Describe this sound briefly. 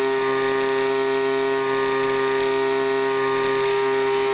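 40cc CRRC two-stroke gasoline engine of a giant-scale RC airplane running at a steady throttle in flight, heard from a camera mounted right beside it. Its pitch holds nearly constant throughout.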